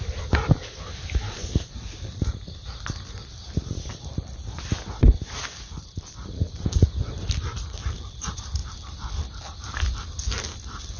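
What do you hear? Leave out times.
Golden retrievers and a walker moving along a path: irregular footfalls, paw steps and rustles.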